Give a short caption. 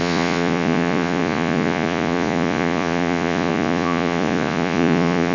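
Steady hum and hiss of running aquarium equipment.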